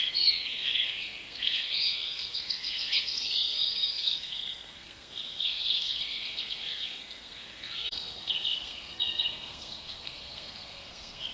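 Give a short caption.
Several songbirds singing at once: a dense, unbroken chorus of high chirps, whistles and rapid trills over a faint steady hiss.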